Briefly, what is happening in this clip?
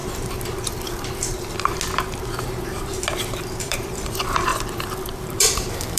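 Kitchen handling sounds: a series of separate clicks and knocks from glass jars, a spoon and black plastic screw-on lids on a countertop.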